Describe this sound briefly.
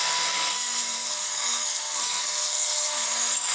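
Benchtop table saw running and cutting veneered door panels.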